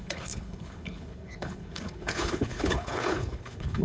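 Hands rummaging through a fabric backpack's pockets: rustling with scattered clicks and knocks.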